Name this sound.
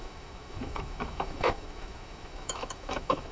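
coffee maker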